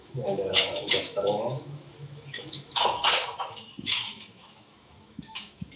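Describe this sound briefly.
Metal snap hooks and carabiners on a fall-arrest harness and rope lanyard clinking and jingling against each other as they are handled, in irregular clusters of short clinks.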